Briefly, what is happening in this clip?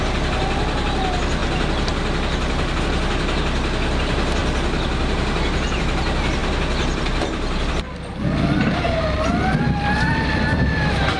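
Delivery truck's engine running steadily at idle.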